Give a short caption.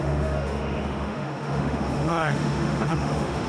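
Convoy traffic passing close by on an interstate: engine and tyre noise from trucks and a motorhome.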